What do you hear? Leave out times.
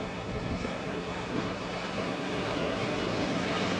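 Sea surf breaking and washing over a rocky shore, rising and falling with the waves, with wind rumbling on the microphone.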